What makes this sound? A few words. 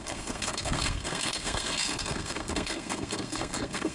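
ratchet wrench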